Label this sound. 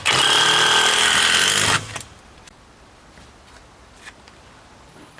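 cordless drill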